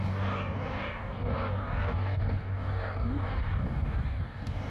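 Steady low hum of a camera drone's propellers while it hovers.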